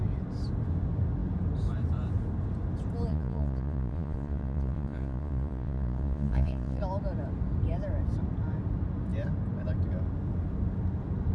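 Steady low road and engine rumble inside a moving car's cabin, with muffled talking under it. The sound cuts off abruptly just before the end.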